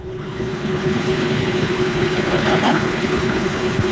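Electric kettle heating water, a rushing hiss that grows steadily louder as it comes up to the boil, with a steady tone underneath.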